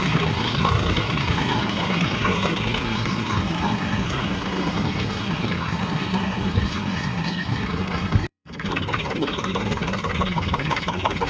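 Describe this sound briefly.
John Deere 3028 EN mini tractor's three-cylinder diesel engine running steadily while pulling a rear-mounted box blade through tilled soil.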